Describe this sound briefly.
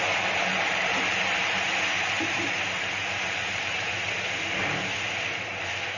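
Water poured into hot oil-fried semolina in a pan, hissing and sizzling with steam.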